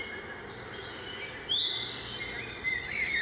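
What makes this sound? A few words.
bird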